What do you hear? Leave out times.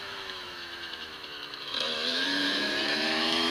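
Dirt bike engine under way, revving up and backing off with the throttle.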